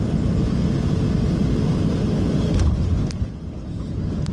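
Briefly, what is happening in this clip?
Boeing 737 heard from the cabin over the wing during its landing rollout: a loud, steady roar of the engines, in reverse thrust, and the rush of the runway.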